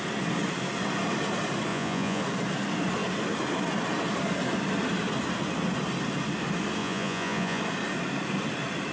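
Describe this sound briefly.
A Florida East Coast Railway freight train rolling past a grade crossing: a steady rumble and clatter of the cars' wheels on the rails.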